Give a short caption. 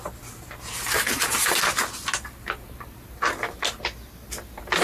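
Paper instruction sheets rustling as they are handled and turned, with scattered light clicks and taps.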